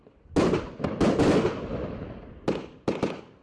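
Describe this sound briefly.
Riakeo Night Stalker compound firework cake (199 shots, 20, 25 and 30 mm) firing.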